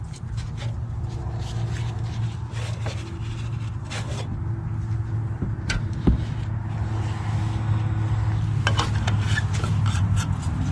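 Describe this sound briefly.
A power tool working the metal toolbox: a steady motor hum with scraping and rubbing.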